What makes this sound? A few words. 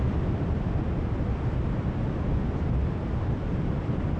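waterfall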